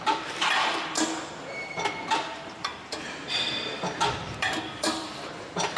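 Sharp metallic clicks and clanks of gym weight equipment, some ringing briefly, coming irregularly about once or twice a second during a set of seated rows.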